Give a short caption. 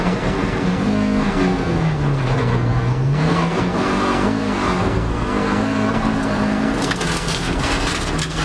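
Toyota MR2 (AW11) rallycross car's engine heard from inside the cabin on a fast lap, revving up and dropping back again and again through gear changes and lifts for the corners.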